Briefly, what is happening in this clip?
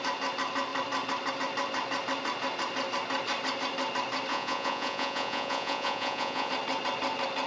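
Cincinnati vertical milling machine running, spindle turning a hand tap in the drill chuck for power tapping.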